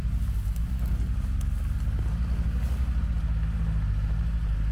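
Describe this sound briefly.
Off-road vehicle engine working hard.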